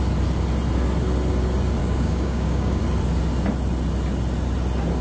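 Heavy machinery engine running steadily at a constant speed, a low drone under a wash of mechanical noise, with a couple of faint knocks.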